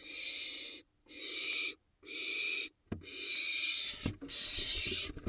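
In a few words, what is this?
barn owl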